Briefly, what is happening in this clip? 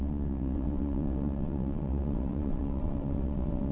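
Camper's engine and tyre noise heard from inside the cab while driving: a steady low rumble with a few faint, even hums above it.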